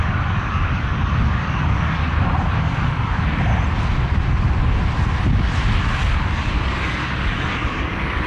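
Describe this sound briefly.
Four-engine Boeing 747 jet noise as the jumbo lands.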